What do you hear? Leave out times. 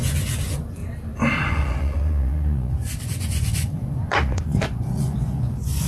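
Aerosol brake cleaner sprayed and a toothbrush scrubbing a circuit board to wash off solder flux.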